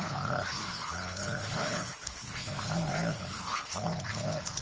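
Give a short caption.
Dobermans growling in a tug over a long branch they both hold.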